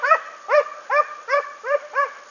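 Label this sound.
dog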